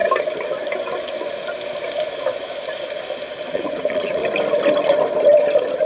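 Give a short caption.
Scuba breathing heard underwater.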